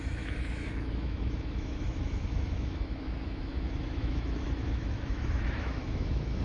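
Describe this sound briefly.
Steady wind noise buffeting the microphone over the hum of a road vehicle's engine, running at cruising speed.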